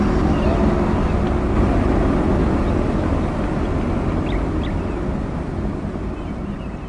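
Hitachi crawler excavator's diesel engine running steadily at a distance, with a couple of short bird chirps about four and a half seconds in; the whole sound fades out.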